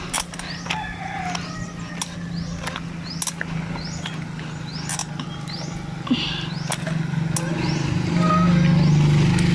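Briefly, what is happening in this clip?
A motorcycle approaches and passes.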